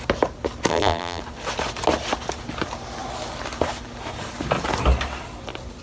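Adidas Gazelle shoes knocked and shuffled on a hard floor by bare feet: a run of light knocks and scuffs, the two sharpest about a half and one and a half seconds in, and a dull thud about four and a half seconds in.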